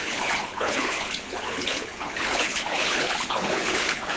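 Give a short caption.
Floodwater splashing and running.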